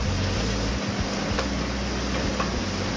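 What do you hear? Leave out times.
Narrow-bladed power saw cutting a thin wooden board: a loud, steady, noisy whir.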